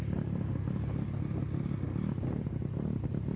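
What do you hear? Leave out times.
Honda CG Titan's single-cylinder four-stroke engine running under way, its revs rising and dropping back a few times as the bike pulls away and changes pace. The engine is freshly rebuilt and still being run in, and the rider says it is running rich.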